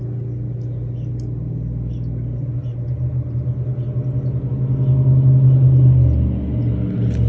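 A steady low hum with a few even overtones, swelling about four and a half seconds in and easing near the end.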